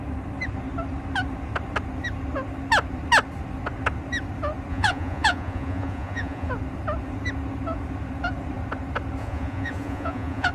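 Rose-ringed parakeet making many short chirping calls, some sliding in pitch, with a run of louder squawks near the end. A steady low hum runs underneath.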